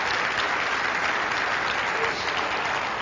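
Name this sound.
applause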